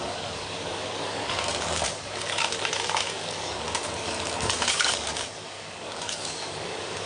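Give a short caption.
Numatic Henry Extra cylinder vacuum cleaner running steadily as its floor head passes over a shag rug.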